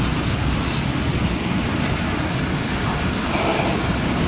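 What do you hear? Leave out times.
Freight train of tank wagons rolling slowly past, a steady running noise of wheels on the rails.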